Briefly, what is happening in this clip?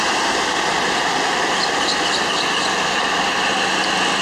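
Diesel locomotive drawing an express train slowly toward the station.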